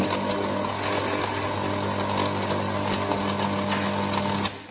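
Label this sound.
blender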